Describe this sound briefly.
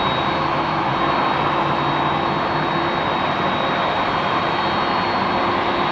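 Boeing 767-300ER's General Electric CF6 jet engines running at low power as the airliner moves off on the taxiway: a steady rush of noise with a thin, high fan whine.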